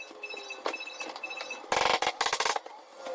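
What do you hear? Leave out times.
Sped-up audio of vinyl plank flooring being laid: quick, irregular sharp knocks as the planks are set down and tapped into place with a mallet, over a busy, chattering background.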